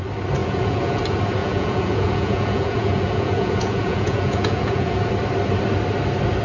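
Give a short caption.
A kitchen fan running steadily with a low hum.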